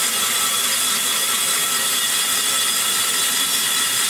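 Die grinder with a carbide cutter running steadily as it cuts the metal inside the exhaust port of an aluminum big-block Chevy cylinder head; it cuts off just before the end.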